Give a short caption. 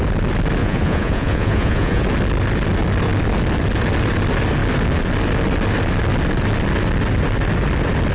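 Motorcycle riding at road speed: steady, loud wind rush over the handlebar camera's microphone mixed with engine and road noise, unbroken throughout.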